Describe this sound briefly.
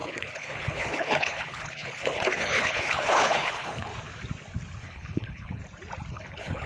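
Waves washing against a bamboo platform over choppy water.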